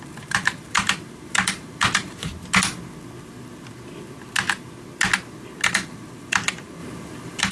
Typing Slow A01
John Gomez Single key presses on a MX Cherry silent
Typing, key, MUS152, slow